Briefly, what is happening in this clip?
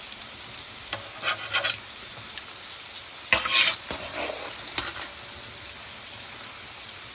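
Hot oil sizzling steadily in a large metal pan as chunks of beef liver fry and are scooped out with a metal skimmer.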